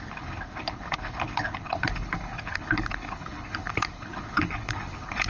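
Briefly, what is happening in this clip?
Raindrops hitting wet glass close to the microphone: a steady, irregular tapping of sharp ticks.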